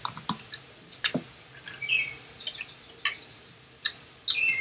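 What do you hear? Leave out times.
Irregular clicking of typing on a computer keyboard.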